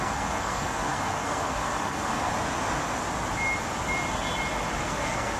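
Steady outdoor background noise with no clear single source, and a faint thin high-pitched tone that comes and goes from about three and a half seconds in.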